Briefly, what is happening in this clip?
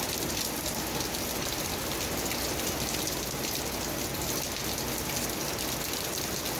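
Heavy rain falling steadily on concrete pavement and a wet road: an even hiss of splashing drops.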